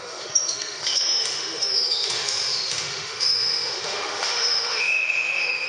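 Basketball game sounds in a gym: sneakers squeaking repeatedly on the hardwood floor and a few ball bounces, over echoing gym noise. A longer steady high tone comes in near the end.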